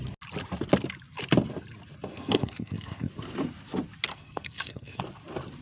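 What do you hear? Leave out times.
Water lapping and splashing against a small wooden outrigger boat's hull, with irregular small knocks and taps as a fishing handline is hauled in by hand.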